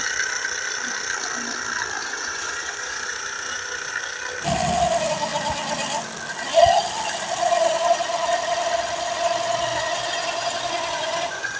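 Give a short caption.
Small electric motor of a toy tractor running with a steady high whine as its wheels spin in sand.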